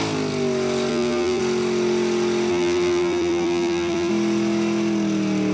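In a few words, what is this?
truck engine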